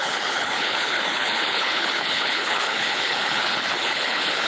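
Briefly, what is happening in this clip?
Weco fire-lighter stick (Anzündlicht) burning with a steady hiss from its strong, torch-like jet of flame.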